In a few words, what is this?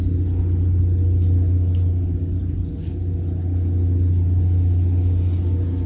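hum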